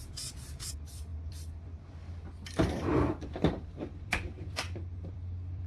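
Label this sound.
spray can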